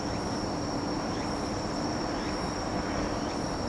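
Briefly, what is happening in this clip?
Crickets trilling steadily in one continuous high note, over an even background noise and a steady low hum.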